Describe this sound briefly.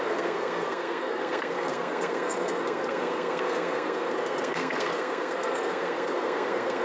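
Steady road and running noise of a moving kei van.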